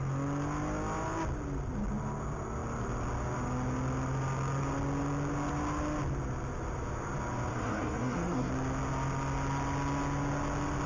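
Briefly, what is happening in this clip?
Car engine heard from inside the cabin, accelerating hard through the gears.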